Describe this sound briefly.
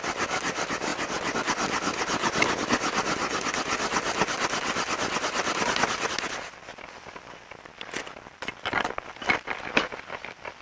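Bamboo fire saw: a bamboo piece rubbed rapidly back and forth across a notched split bamboo in quick, even strokes to build heat for a friction-fire ember.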